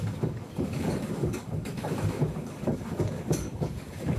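Pedal boat being pedalled across the water: a steady churning rumble with irregular clacks from the pedal and paddle-wheel drive.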